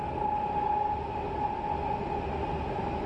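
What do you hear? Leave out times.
Cabin sound of a C651 MRT train running at steady speed on elevated track: a continuous rumble of wheels on rail under a steady whine that holds one pitch.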